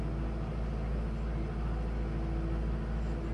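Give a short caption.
Mahindra diesel tractor engine running steadily under load while pulling a row-making implement through garden soil.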